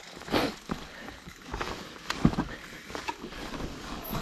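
Mountain bike clattering over rough, rocky trail: irregular knocks and rattles from the tyres and frame, a few strong enough to stand out.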